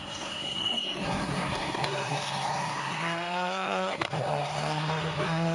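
Rally car engine at full throttle, its pitch climbing through the gears with short breaks at the gear changes as the car approaches and passes. There is a sharp bang about three and a half seconds in.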